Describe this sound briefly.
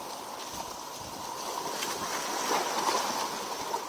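Sea water washing among shoreline boulders, a steady rush of water.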